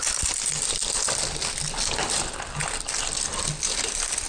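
Continuous crinkling and rustling of artificial pine and berry picks being handled and shaped against a grapevine wreath.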